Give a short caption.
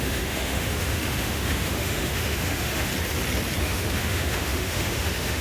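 Fountain jets splashing into shallow pools.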